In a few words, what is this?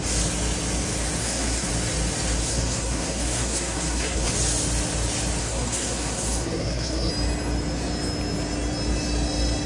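machine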